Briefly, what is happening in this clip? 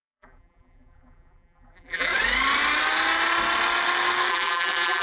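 Hyper Tough corded electric drill boring a 1/8-inch pilot hole through a plywood disc.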